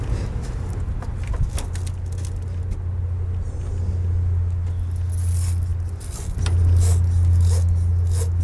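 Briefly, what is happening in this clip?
Wire brush of a battery post cleaner scraping as it is twisted on a car battery post to clean off corrosion.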